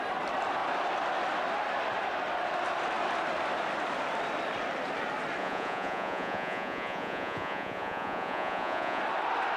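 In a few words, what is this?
crowd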